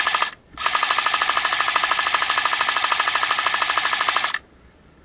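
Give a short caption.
Airsoft light machine gun firing long bursts of very rapid, evenly spaced shots, five bursts in all.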